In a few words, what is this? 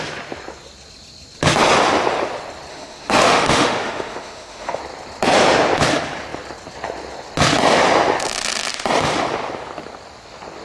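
firework cake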